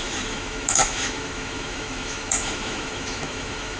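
Computer mouse clicking: a quick double click about a second in, a single click at about two and a half seconds and a faint one after it, over a low steady hiss.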